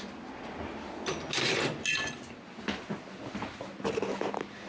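Hand-handling noise of an aluminum meal-kit tray as mashed potatoes are spread in it: a brief rustling scrape about one and a half seconds in, a sharp click just after, then a few soft knocks.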